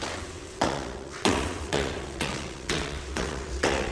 Sound effects > Human sounds and actions
Walking Down Apartment Staircase
Recording of person walking down apartment building staircase (and back up). Recorded August 31, 2025.
apartment, footsteps, staircase